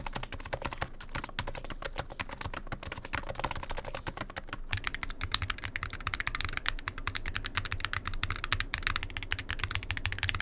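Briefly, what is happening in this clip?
Continuous typing on a Topre REALFORCE GX1 with electrostatic capacitive silent switches: a fast, even run of soft, muted keystrokes. In the last stretch it changes to typing on a Keychron Q9 Plus mechanical keyboard with Durock Ice King linear switches and ceramic keycaps, which has a different, deeper keystroke sound.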